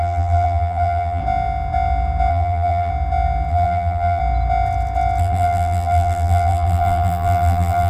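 Japanese level-crossing warning bell ringing steadily at about two rings a second, over a low rumble. About halfway through, a rhythmic high ticking builds as a DD51 diesel locomotive hauling a freight train approaches.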